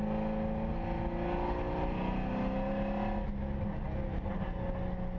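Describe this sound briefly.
1995 Ford Mustang SVT Cobra R's 5.8-litre V8 heard from inside the cabin on track. Its revs repeatedly climb and fall through gear changes and corners.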